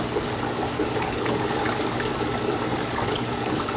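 Water jet from the nozzle of an impact-of-jet apparatus running steadily against the 45-degree impact plate, with the pump running: a steady rush of water over a low, even hum.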